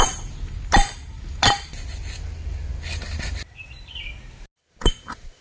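Raw chicken being pounded in a metal pot: three sharp knocks with a metallic clink, about three-quarters of a second apart. After a sudden drop in sound, one more knock.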